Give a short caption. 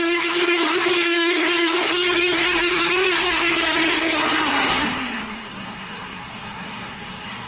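Twin brushless electric motors and propellers of a Dart XL flying wing converted to tilt rotors, hovering with a steady whine.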